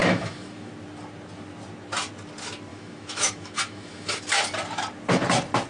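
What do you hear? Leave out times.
Tools and hardware being handled: irregular clicks, knocks and short rattles.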